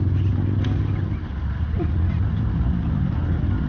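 An engine running with a steady low hum.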